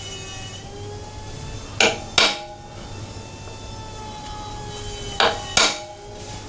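Small hammer tapping a steel decorating punch into the rim of a turned wooden bowl, stamping a mark: two pairs of sharp taps, a lighter tap then a harder one, about three seconds apart, each with a short metallic ring.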